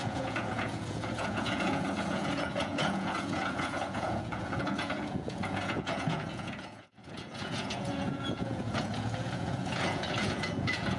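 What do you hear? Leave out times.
Kobelco SK200 hydraulic excavator's diesel engine running steadily while the bucket crunches and scrapes through broken concrete rubble, with many short knocks.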